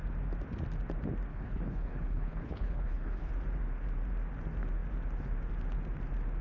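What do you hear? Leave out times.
Steady rumble of a blokart under way on tarmac: its small tyres rolling over the rough surface and wind on the microphone, with scattered knocks and rattles from the kart.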